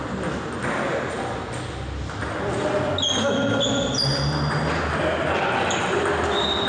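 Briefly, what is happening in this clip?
Table tennis ball clicking off rackets and the table in short rallies, with indistinct voices in a large hall.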